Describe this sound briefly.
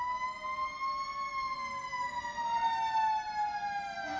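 Fire engine siren running.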